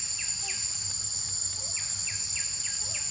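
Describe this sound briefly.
Forest insect chorus: a steady high-pitched drone.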